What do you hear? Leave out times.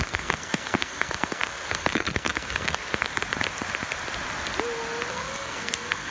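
Heavy rain falling on a flooded street and its pooled muddy runoff: a dense, steady hiss spattered with many sharp drop hits close by.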